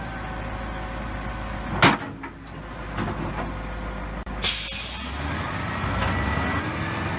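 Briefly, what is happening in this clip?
Caterpillar 3208 V8 diesel of a crane truck running steadily.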